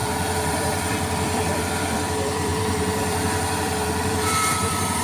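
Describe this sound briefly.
Kubota DC-70 combine harvester's diesel engine running while its rubber tracks work through deep, bogging mud.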